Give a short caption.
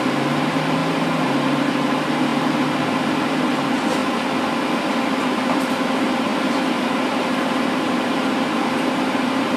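Steady electric fan hum in a metal shop.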